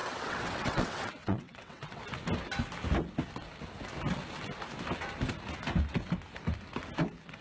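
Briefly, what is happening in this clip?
Hail pelting down in a dense, steady hiss onto a backyard swimming pool and its paving.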